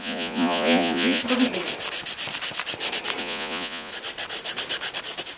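A drawing tool scribbling quickly back and forth on paper, shading or colouring in, at about nine strokes a second; it stops near the end.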